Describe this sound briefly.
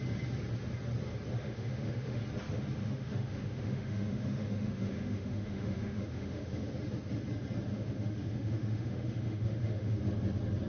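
Chevrolet C10's carburetted V8 idling steadily just after a cold start, the exhaust note pulsing evenly.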